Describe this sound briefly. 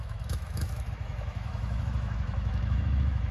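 Motorcycle engine running as the bike pulls away down a gravel drive.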